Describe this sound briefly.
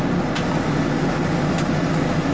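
RV rooftop air conditioner running with a steady hum and rush of air, its ceiling box sealed with foam baffles. A few light clicks and taps come through as the plastic ceiling cover is pushed into place.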